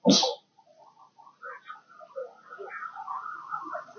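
Long-tailed macaques: a single sharp, loud burst of noise about a third of a second in, then a string of short high chirping calls that grow busier toward the end.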